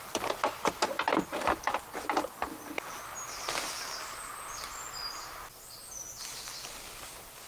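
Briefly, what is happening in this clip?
Birds chirping.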